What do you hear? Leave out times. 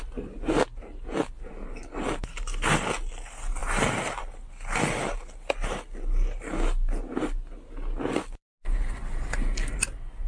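Close-up crunching and chewing of frozen shaved ice bitten off in mouthfuls.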